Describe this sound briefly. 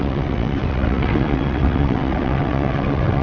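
Wind steadily buffeting the microphone in a dense low rumble, with faint voices behind it.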